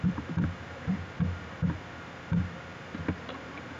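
Soft, low knocks coming irregularly, about two or three a second, over a faint steady hiss.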